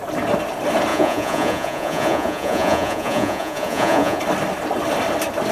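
Water rushing and sloshing inside a Hotpoint HF8B593 washing machine in the cool-down phase of a 90°C cotton wash, when cold water is let in to bring the hot wash water down. It starts suddenly and fades near the end.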